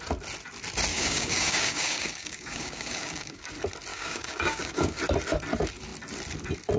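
Clear plastic bag crinkling and rustling as a ceiling fan's canopy and mounting bracket are handled in their packing, with short crackles, loudest for about a second near the start.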